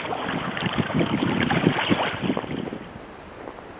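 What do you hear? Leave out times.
Wind buffeting the microphone over waves and water lapping around kayaks on the sea.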